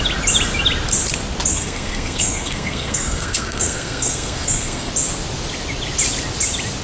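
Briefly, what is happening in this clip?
Woodland ambience.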